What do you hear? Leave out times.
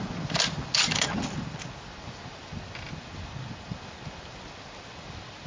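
Three shots from a Gewehr 98 bolt-action rifle in 8x57mm Mauser.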